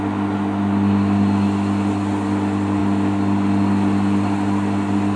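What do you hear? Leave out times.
Arçelik 5083 front-loading washing machine turning its drum in the wash phase, tumbling wet laundry.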